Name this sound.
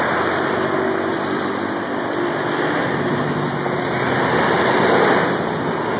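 diesel locomotive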